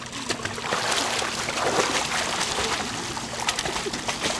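Swimming-pool water splashing and sloshing as a dog paddles and swims.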